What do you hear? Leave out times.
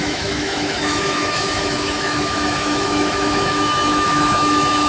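CNC wood turning lathe cutting a spinning wooden spindle: steady machine noise with a low pulsing hum and a thin high whine through most of it.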